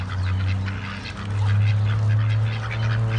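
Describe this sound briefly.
Pekin and other domestic ducks quacking and dabbling their bills in shallow water tubs.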